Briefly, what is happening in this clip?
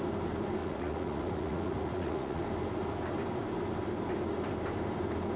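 Hoover Link X Care HLX C10DRGR condenser tumble dryer running steadily mid-cycle, a constant hum with a few sharp clicks scattered through.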